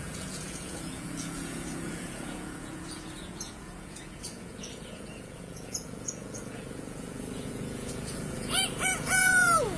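A common hill myna gives a loud, crowing-like call near the end: two short notes, then a longer held note that drops away. Before it there is only steady low background noise.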